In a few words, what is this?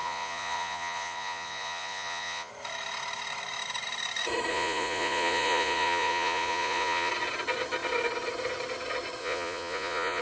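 bandsaw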